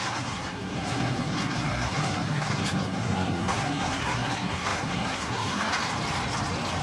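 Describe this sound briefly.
Steady, loud fairground machinery din, an even rumble and hiss with no clear breaks, with faint voices mixed in.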